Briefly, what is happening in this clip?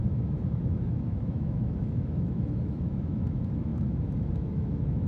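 Steady cabin noise of an Airbus A321-200 on approach with flaps extended: a low, even rumble of engines and airflow, heard from inside the cabin behind the wing.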